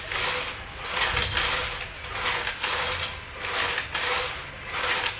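Kneeling ab-trainer machine in use: its knee carriage rattles and clicks along the frame with each repetition, in regular swells about once a second.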